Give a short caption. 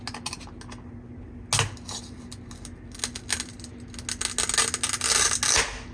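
A plastic toy strawberry being cut with a toy plastic knife on a plastic cutting board. It opens with scattered plastic taps and clicks.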